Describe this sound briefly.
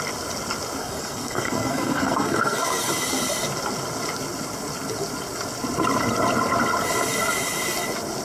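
Scuba diver breathing through a regulator underwater.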